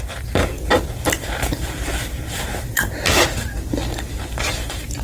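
Close-up eating sounds: a person chewing, with scattered short clicks and smacks, one sharper click about three seconds in.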